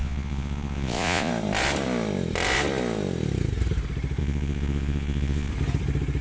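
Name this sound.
motorcycle exhaust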